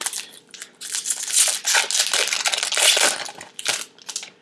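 Trading-card pack wrapper crinkling and tearing as it is opened by hand, in a run of crackling rustles over a couple of seconds.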